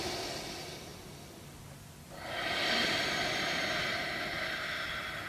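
A man taking slow, deep breaths while holding a plank: a softer breath first, then a longer, louder one starting just under two and a half seconds in.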